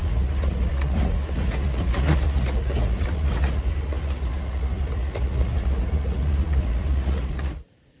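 2018 Toyota 4Runner TRD Off-Road driving slowly over a rocky dirt trail: a loud, steady low rumble of the vehicle with scattered knocks and crackles from the tyres on rock. It cuts off abruptly near the end, leaving only faint outdoor background.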